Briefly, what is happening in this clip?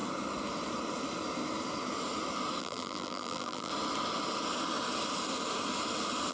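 Handheld gas blowtorch burning with a steady rushing flame, played into a hollowed potato to melt gold.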